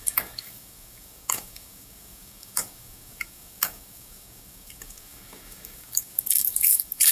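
Shrink wrap on a stack of game cards being picked at and peeled: faint scattered clicks, then a quick run of crinkling near the end.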